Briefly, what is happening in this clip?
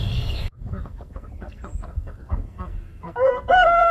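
A string of separate animal calls cut one after another.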